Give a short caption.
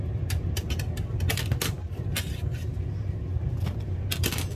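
Metal skewers scraping and clinking against the tandoor's mouth as a baked naan is pried off the oven wall and lifted out, over a steady low rumble.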